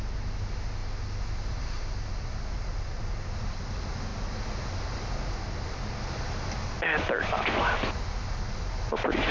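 Steady drone and hiss of a Piper Cherokee 180 in flight, its four-cylinder Lycoming engine and airflow heard through the cockpit intercom feed. Brief voices come in about seven and nine seconds in.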